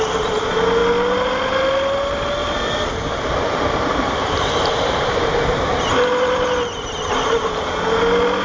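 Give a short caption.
Electric go-kart motor whining, its pitch rising as the kart accelerates out of each corner and dropping back as it slows for the next, several times over, with a steady high-pitched whine above it.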